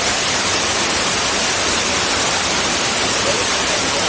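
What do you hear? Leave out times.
Steady, even rushing of a waterfall pouring into its plunge pool.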